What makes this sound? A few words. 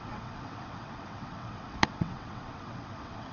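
computer mouse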